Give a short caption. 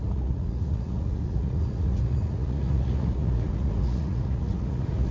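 Steady low rumble of a car driving slowly on a paved road, heard inside the cabin: tyre and engine noise.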